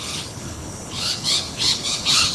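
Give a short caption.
Small monkeys making high, squeaky calls.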